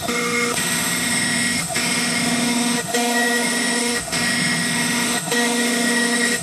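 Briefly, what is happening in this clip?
CNC router spindle and end mill milling aluminum: a steady, high-pitched cutting whine made of several held tones.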